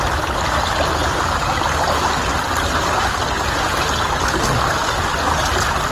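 Steady trickle of water pouring from a small spout at the pool's edge into the pool.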